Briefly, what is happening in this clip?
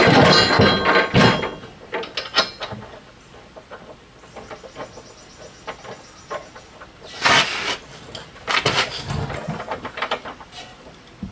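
Irregular metal clanks, knocks and scrapes as a steel receiver hitch is held up under a car and a nut is threaded onto its mounting bolt.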